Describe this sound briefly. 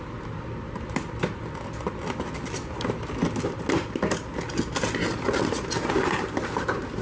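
Cardboard box and clear plastic packaging of a die-cast model aircraft being handled: scattered taps, clicks and knocks.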